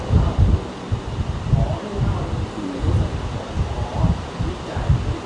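Irregular low puffs and thumps on the microphone, roughly one a second, with faint murmuring voice in the background.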